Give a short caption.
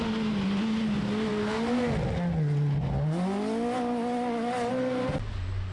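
Small 1000cc rally cars driven flat out on a gravel stage, one after another: engines revving hard and rising through the gears, with sharp drops in pitch as they brake and change down for corners.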